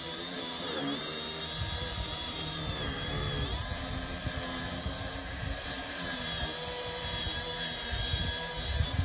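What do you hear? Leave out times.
Cordless angle grinder cutting through excess steel bar, a steady high whine that wavers in pitch as the disc bites.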